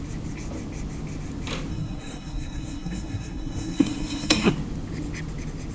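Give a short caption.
Blue felt-tip pen scratching on a paper workbook page in quick short strokes, colouring in a shape, with a few sharper ticks of the pen tip.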